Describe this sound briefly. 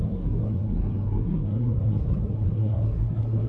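In-cabin sound of a BMW E90 320i under way: its 2.0-litre N46 four-cylinder running at a steady, even pace under road and tyre rumble. A few faint ticks come through now and then.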